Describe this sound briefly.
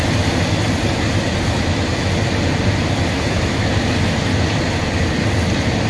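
Tugboat's diesel engines running in a steady low drone as it manoeuvres a loaded barge in to berth, with a faint steady whine above it.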